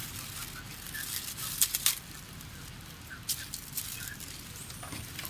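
Thin plastic bags crinkling in short, sharp crackles as macaques pull food out of them, the loudest cluster about one and a half seconds in, over a low steady rumble.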